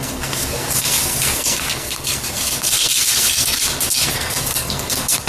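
Something poured into the water of a toilet bowl, a pattering splash that swells about two and a half seconds in and tails off with a few clicks near the end.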